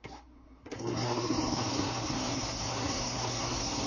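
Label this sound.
belt sander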